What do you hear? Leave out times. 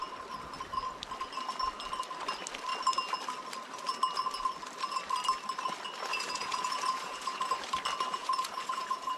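Bells on a flock of sheep clinking and jangling without pause as the animals walk and drink.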